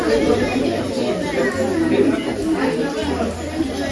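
Indistinct chatter of a crowd, many people talking at once with no single voice standing out.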